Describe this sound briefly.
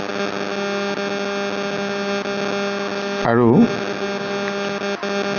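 Steady electrical hum with a buzzy stack of overtones, running unchanged under the recording.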